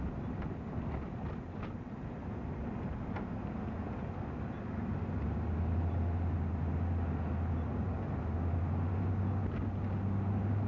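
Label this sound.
car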